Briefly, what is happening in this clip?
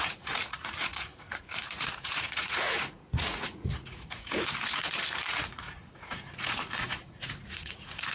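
Thin clear plastic bag crinkling and rustling in irregular crackles as it is handled and cut open along its edge with scissors.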